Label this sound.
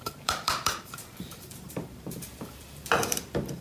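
measuring cup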